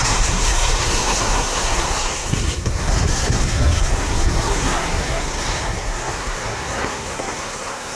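Skis hissing and scraping over granular spring corn snow during a fast descent, with wind buffeting the microphone; it dips briefly about three seconds in and eases off near the end.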